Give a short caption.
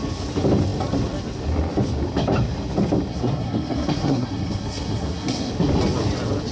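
JR East 115 series electric train running, heard from inside its front cab, with clickety-clack knocks from the rails and a rustling scrape as overgrown grass on the right side brushes against the car.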